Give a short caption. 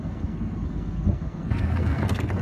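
A boat's engine rumbling low under wind on the microphone and the wash of water.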